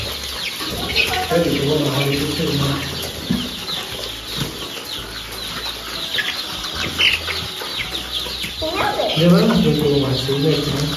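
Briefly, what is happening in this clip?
A large flock of young pullets calling continuously, a dense chorus of high-pitched peeps and clucks.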